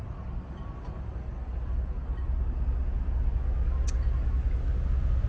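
A low, uneven rumble that grows louder about one and a half seconds in, with a faint click about three and a half seconds in.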